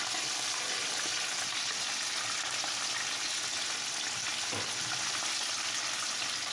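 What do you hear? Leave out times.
Whole mojarra frying in hot oil in a pan: a steady, crackling sizzle.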